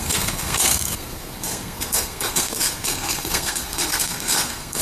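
Footsteps crunching on gravel: two loud close steps in the first second, then a quicker, fainter run of steps as two children run across the gravel.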